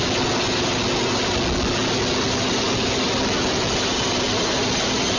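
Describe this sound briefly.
A train running along the track: a steady, loud rumble of engine and running noise.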